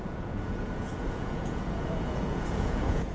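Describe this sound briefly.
Interior running noise of a Tokyo Metro 02 series subway car, an unrenewed set with a Toshiba IGBT-VVVF inverter: steady rumble of wheels and motors as the train nears a station.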